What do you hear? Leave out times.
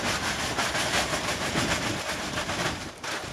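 A plastic bag of potting soil being emptied into a planting pit.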